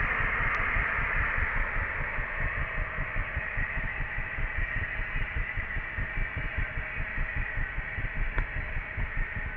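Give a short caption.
Steady rolling rumble and hiss of a moving train heard from inside the passenger carriage, with a rough, uneven low throb beneath the rushing noise.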